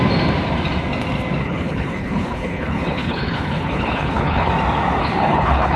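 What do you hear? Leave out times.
Light rail train running along the track, heard from inside the passenger car.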